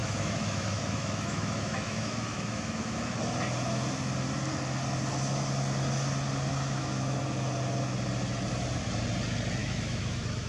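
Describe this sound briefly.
Hino 500 dump truck's diesel engine running as the truck drives past on a gravel road.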